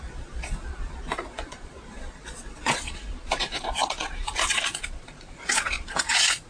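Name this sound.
packaging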